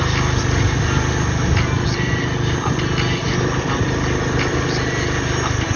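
A motor vehicle's engine running steadily as it drives slowly along a dirt road, with a few light clicks and knocks.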